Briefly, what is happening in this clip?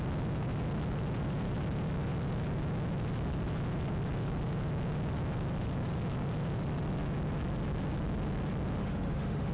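De Havilland Canada DHC-2 Beaver floatplane's engine and propeller running steadily in flight, heard from inside the cabin as a loud, even drone.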